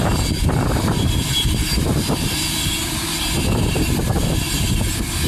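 InterCity 225 passenger coaches passing at speed: a steady rumble of wheels on the rails, broken by short clicks as the wheelsets cross rail joints, with wind buffeting the microphone.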